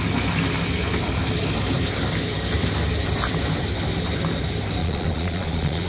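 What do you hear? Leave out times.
A motor running steadily: a low, even hum under a broad hiss.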